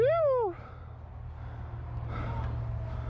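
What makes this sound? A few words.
human voice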